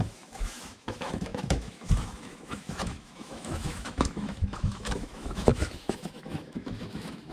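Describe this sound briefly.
Cardboard shipping box being opened by hand: flaps pulled back and handled, with irregular knocks, scrapes and rustling.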